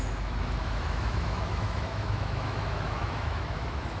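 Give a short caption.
Steady low rumble of distant traffic.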